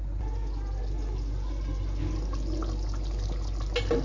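Fish curry simmering under the lid of an aluminium pot, a steady bubbling hiss; about four seconds in the metal lid is lifted off with a few quick clanks.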